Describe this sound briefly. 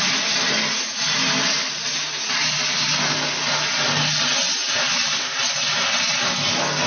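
Kärcher DE 4002 steam cleaner's hand nozzle jetting steam onto floor tiles: a loud, continuous hiss with a low hum underneath.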